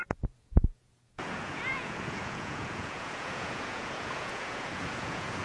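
A telephone off-hook warning tone sounds briefly, followed by a few sharp clicks. At just under one and a half seconds in, the sound switches abruptly to a steady wash of ocean surf and wind.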